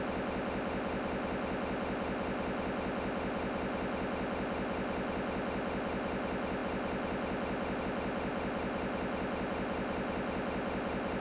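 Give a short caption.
Loud, unchanging static-like noise with a fine buzz, covering every frequency and drowning out the interview speech: a corrupted or distorted audio track.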